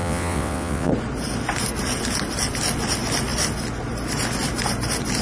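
A thump about a second in, then a soldering iron's tip being scraped and jabbed in brass wire tip-cleaning wool: a fine, crackly scratching of many small ticks.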